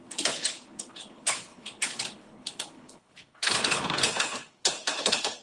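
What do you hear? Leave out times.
Irregular clicks, knocks and rattles of metal track-lighting parts being handled and worked loose from the ceiling.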